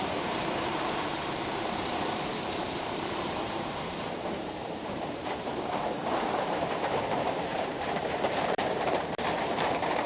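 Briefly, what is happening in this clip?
Machinery of a plastic film washing and recycling line running.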